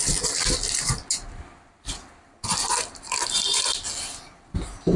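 Packaging rustling and scraping in two spells as a new printer is lifted out of its cardboard box, with a couple of dull knocks near the end.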